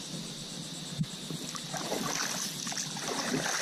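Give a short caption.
Hands paddling water: a person lying on a paddleboard strokes with both arms, splashing in spells of strokes with quieter pauses between.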